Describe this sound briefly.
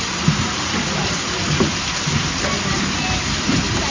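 Steady hiss of falling water, with faint distant voices and a few soft low knocks.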